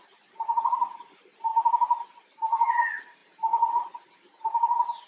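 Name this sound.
bird, monkey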